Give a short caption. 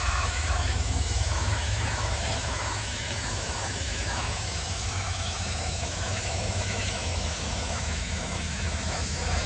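Grant's handheld steam cleaner jetting steam onto a truck's wheel rim: a steady hiss.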